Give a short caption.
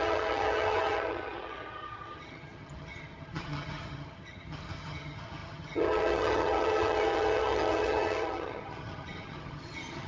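Norfolk Southern GE AC44C6M diesel locomotive approaching with a low steady rumble, sounding its air horn in the grade-crossing pattern.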